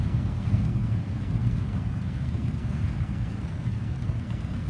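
Double-stack container well cars of a freight train rolling past, a steady low rumble of steel wheels on rail.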